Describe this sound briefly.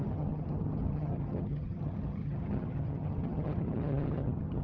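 Steady, loud wind buffeting on a bike-mounted action camera's microphone, mixed with the rumble of a mountain bike's tyres rolling fast down a dirt trail.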